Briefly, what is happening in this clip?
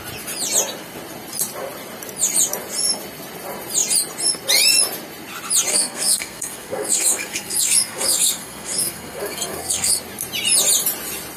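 Red canaries chirping in an aviary: many short, high, downward-sliding chirps following one another.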